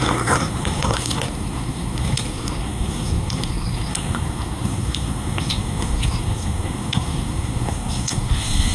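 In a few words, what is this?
eating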